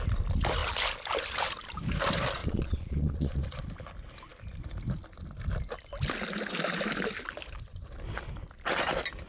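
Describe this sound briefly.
Water sloshing and pouring as a metal pot of live swimming crabs is dipped and rinsed in shallow lagoon water.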